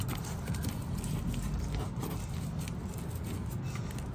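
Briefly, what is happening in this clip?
A paint brush dabbing and stroking resin onto a fiberglass bumper patch, heard as a run of quick soft taps.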